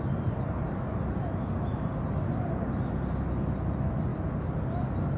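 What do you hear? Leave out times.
Outdoor ambience: a steady low rumble with small birds chirping now and then.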